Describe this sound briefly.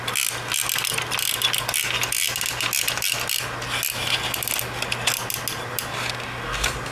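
Rapid plastic clicking and rattling from a 1960 Ideal Astro Base toy scout vehicle's gears and body as it is handled.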